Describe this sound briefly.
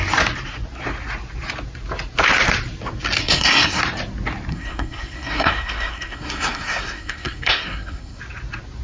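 Paper pages of a tarot deck's guidebook being turned and handled: a few short, soft rustles.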